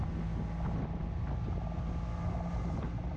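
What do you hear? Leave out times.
Motorboat engine throttling up as the boat gets up on a plane.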